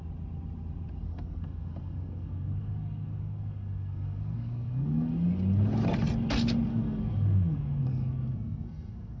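VW Touareg's V10 TDI diesel, heard from inside the cabin, accelerating hard under load: the engine note climbs steadily from about two and a half seconds in, holds, then drops back near the end as the pull eases off. A sharp click sounds at the peak of the pull.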